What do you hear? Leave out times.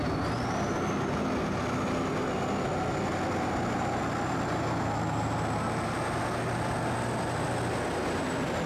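Heavy tractor diesel engines working hard through deep mud: first a Kirovets articulated tractor.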